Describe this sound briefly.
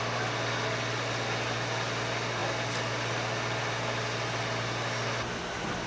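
Steady street background noise picked up on an old camcorder's microphone.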